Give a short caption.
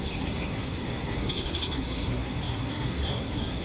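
Birds calling in the bush.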